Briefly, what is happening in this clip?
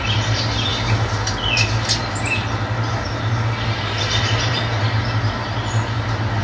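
Birds chirping in a backyard ambience, played through a TV's speaker.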